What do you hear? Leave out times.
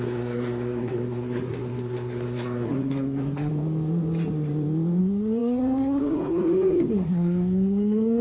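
Honda Civic Si's four-cylinder engine, heard from the car itself.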